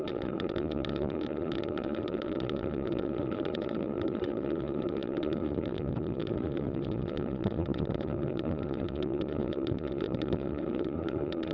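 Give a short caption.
Steady road noise of a road bike riding up a rough country road, heard through a camera mounted on the bike: tyres rolling on the worn asphalt and wind on the microphone, with a constant hum and a light rattle from the mount.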